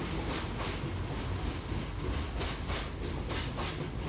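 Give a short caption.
Container wagons of a long JR Freight train rolling past as it pulls out of the station, their wheels clacking over the rail joints in a steady run of clicks.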